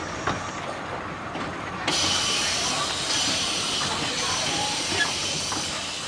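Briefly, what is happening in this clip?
Miniature steam train's coaches rolling slowly, with a steady low rumble and irregular clicks from the wheels on the rails.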